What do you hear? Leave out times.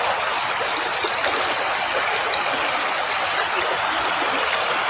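Running water of a stream, a steady, even rush that holds the same level throughout.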